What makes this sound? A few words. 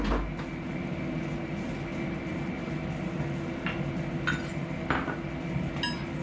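spatula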